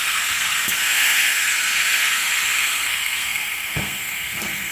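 Steady hiss of compressed air from the pneumatic actuator closing the inner lid of a Krantz 120 cm extractor, with a click about a second in and a knock about four seconds in as the lid mechanism moves. The hiss fades away toward the end.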